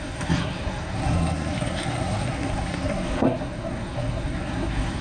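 BT RRB-2-15 electric reach truck operating, a steady low running noise with a faint high whine, a light knock about half a second in and a sharp, loud clunk about three and a half seconds in.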